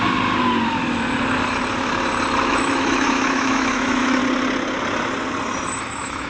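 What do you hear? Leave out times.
Diesel engine of a rear-loading E-Z Pack garbage truck.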